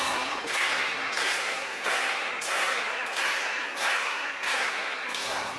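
A group of people clapping together in a steady beat, about three claps every two seconds, each clap smeared by the room's echo. Voices come in near the end.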